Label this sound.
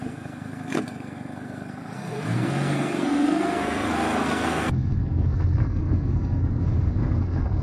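outboard motor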